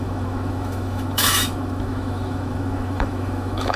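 Steel treble hooks and leader hardware clinking as they are handled, with a short jingling rattle, then a single sharp click a little past halfway and a few small ticks after it, over a steady low hum.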